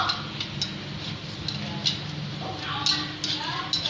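A wok of salted water boiling with shrimp in it, with a low steady hum under a scatter of light clicks. Indistinct voices are heard at the start and again near the end.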